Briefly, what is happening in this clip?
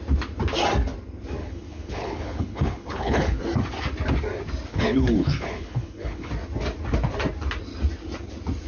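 A dog vocalizing indoors with several drawn-out, voice-like groans and whines that bend in pitch, between short clicks and knocks of movement.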